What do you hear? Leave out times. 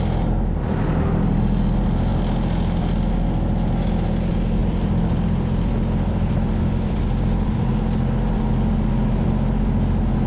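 Saen Saep canal passenger boat's engine running steadily with a deep drone.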